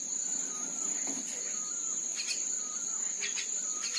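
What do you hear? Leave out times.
Steady high-pitched insect drone, like crickets, runs throughout.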